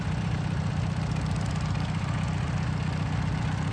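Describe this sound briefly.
Small garden tractor engine running steadily.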